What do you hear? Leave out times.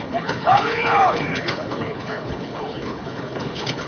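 Distant shouts and calls from players and sideline over open-air background noise, coming in short separate bursts.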